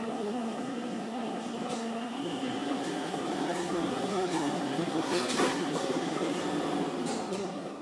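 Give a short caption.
Two sharp clicks.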